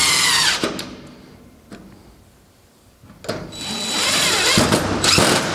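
Cordless drill boring into half-inch OSB in two runs: a short burst of about a second near the start, then a longer run from about three seconds in.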